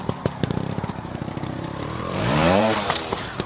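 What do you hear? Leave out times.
Trials motorcycle engine ticking over at a low, pulsing idle, with short, sharp throttle blips that rise and drop straight back.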